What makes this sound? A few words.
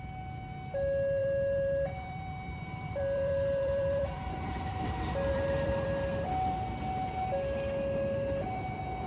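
crossing alarm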